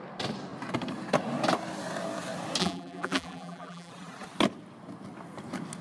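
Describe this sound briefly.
Skateboard wheels rolling over concrete, broken by several sharp clacks of the board popping and landing during flip tricks.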